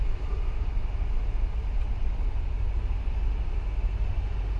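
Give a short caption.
Wind buffeting the microphone: a loud, steady, gusting low rumble, with a few faint short high chirps.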